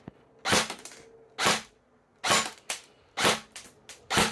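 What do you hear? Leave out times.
Double Bell 813S (HK416-style) airsoft electric gun firing single shots through a chronograph.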